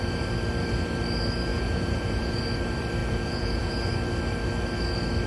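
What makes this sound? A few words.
insects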